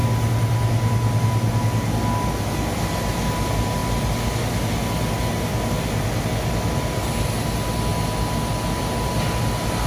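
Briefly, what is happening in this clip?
Industrial front-loading washing machine running: a steady low machine hum under an even noise, with a thin steady high tone above it.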